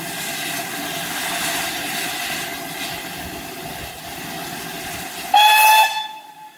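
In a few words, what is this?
steam locomotive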